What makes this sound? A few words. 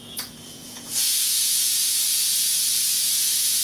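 hiss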